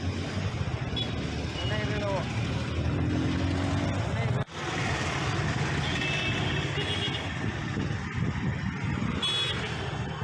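Outdoor street ambience: road traffic running with indistinct voices, broken by an abrupt cut about halfway through, and a short high-pitched beep near the end.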